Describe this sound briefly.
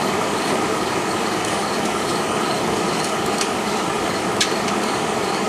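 Hair dryer blowing air into a brake drum forge's wood fire: a steady rushing blower noise with a faint motor hum.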